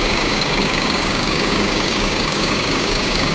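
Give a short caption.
Scania K410 coach's diesel engine running steadily at low revs as the coach moves slowly across the lot.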